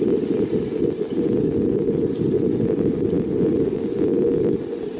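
Steady low roar of whitewater rapids on a swollen mountain river, mixed with wind rumbling on the microphone.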